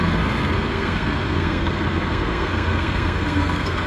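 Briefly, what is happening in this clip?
Farm tractor engines running while pulling ploughs through the field, a steady low drone that swells louder a few times.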